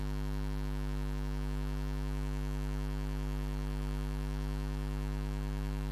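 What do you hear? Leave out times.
Steady low electrical hum, like mains buzz, with many overtones and no change in pitch or level throughout.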